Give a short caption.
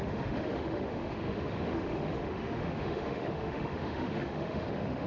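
Freight train of covered hopper cars rolling past, a steady loud rumble of steel wheels on the rails with clacking as the wheels cross rail joints.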